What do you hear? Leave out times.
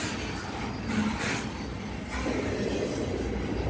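Intermodal freight train's double-stack container cars and trailer flatcars rolling past close by: a steady rumble of steel wheels on rail with repeated clicks and clacks over the joints and some wheel squeal.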